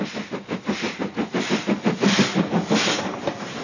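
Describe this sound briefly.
Steam train.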